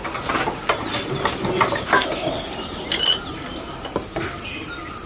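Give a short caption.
A quick series of ringing hammer blows on a steel punch, driving a hole through the tang of a spring-steel knife blank on an anvil.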